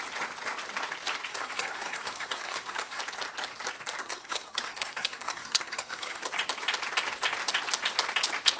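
Large audience applauding, many hands clapping steadily in a dense patter.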